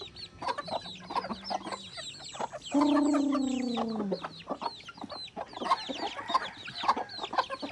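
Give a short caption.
A flock of native chickens clucking while they feed, with many short calls overlapping one another.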